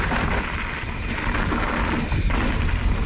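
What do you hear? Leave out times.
Mountain bike riding fast downhill over loose gravel and rocky slate: tyres crunching and rattling over stones, with the bike clattering over the rough ground. Wind rumble on the microphone sits underneath.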